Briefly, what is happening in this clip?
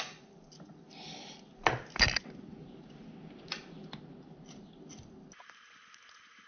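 Scattered small clicks and knocks.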